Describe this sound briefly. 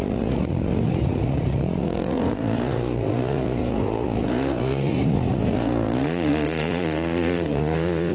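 Dirt bike engine heard on board at race pace, revving up and dropping back again and again as the throttle is worked.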